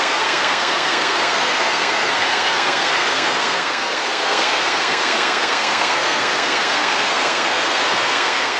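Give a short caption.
Mountain stream water rushing, a loud, steady flow.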